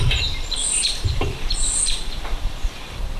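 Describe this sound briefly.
Small birds chirping in short, high calls, over a steady low rumble, with a few scattered sharp clicks and knocks.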